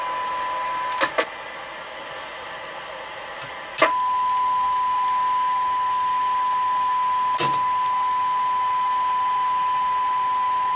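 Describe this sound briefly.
A steady single-pitch test tone from a signal generator, received and played through a Moonraker Minor II CB radio's speaker.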